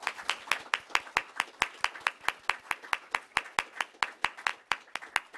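Audience applause, with sharp, evenly spaced claps at about four to five a second standing out over the general clapping.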